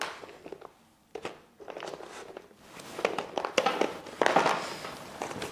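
Plastic bag of horse treats crinkling as it is tipped, with hard treats clattering and tapping into plastic tubs. The rustling and clatter get busier from about three seconds in.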